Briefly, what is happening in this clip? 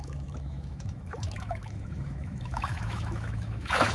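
Shallow field water splashing and sloshing as someone wades and gropes through it by hand.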